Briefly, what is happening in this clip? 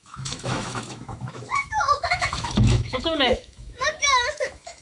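Intermittent voices of women and children talking and calling.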